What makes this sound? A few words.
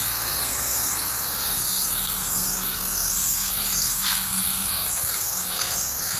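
spray can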